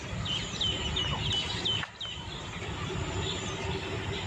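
A bird giving a quick series of about six short, high chirps over a steady low outdoor background rumble; the sound dips sharply for a moment just after one and a half seconds in.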